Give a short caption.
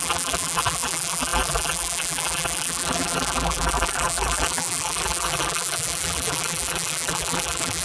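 Coloured pencil shading on paper: a faint, continuous scratchy rubbing of the pencil across the page.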